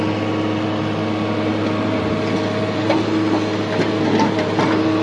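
JCB JS175 excavator's diesel engine running steadily under working load with a constant low drone and steady whining tones as the bucket digs and loads soil.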